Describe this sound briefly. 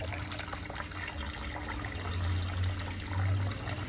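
Garden fountain's spout pouring a steady stream of water into its basin, a continuous trickle and splash.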